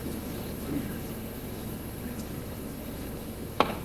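A single sharp click of a snooker ball being struck near the end, over the faint steady murmur of a quiet arena audience.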